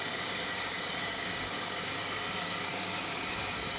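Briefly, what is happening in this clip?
A steady mechanical drone, like an engine or machine running: several pitched tones over a low rumble.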